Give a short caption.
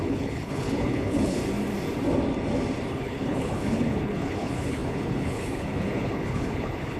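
Seoul Metro Line 9 subway train running at speed, heard from inside the car: steady rumble of wheels on rail.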